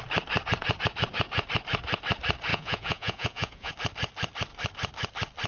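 Airsoft gun firing a long, unbroken string of sharp shots at an even pace of about seven a second, stopping just before the end.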